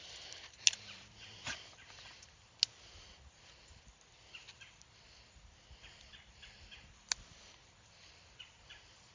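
A twig being handled and its small buds picked off: a few sharp clicks and snaps over a faint outdoor background, with faint short high chirps through the middle.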